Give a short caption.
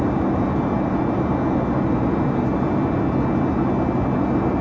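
Steady cabin noise inside a Boeing 737-8 MAX: the drone of its CFM LEAP-1B engines and airflow, with a steady low hum.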